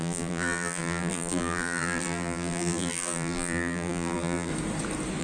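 A crow cawing several times in the background, the loudest call about three seconds in, over the soft sounds of fingers mixing rice in a steel bowl.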